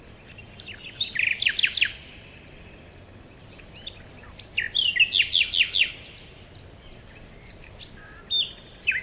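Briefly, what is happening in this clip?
Songbird singing.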